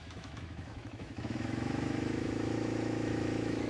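Arctic Cat ATV engine running as it tows a grader rake through mud, growing louder about one and a half seconds in and then holding steady.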